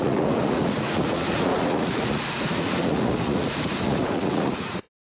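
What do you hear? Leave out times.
Strong wind from a nearby tornadic storm rushing past and buffeting the microphone in a loud, steady noise.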